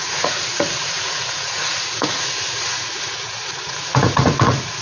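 Minced meat and sliced green capsicum sizzling in oil in a nonstick wok while being stirred with a wooden spatula: a steady frying hiss with a few light taps. About four seconds in comes a quick cluster of louder knocks and clatter.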